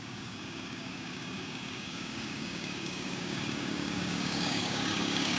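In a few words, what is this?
engine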